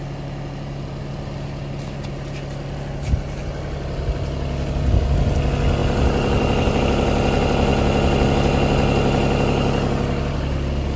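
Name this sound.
excavator engine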